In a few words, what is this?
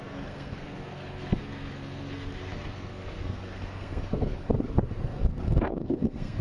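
lawn mower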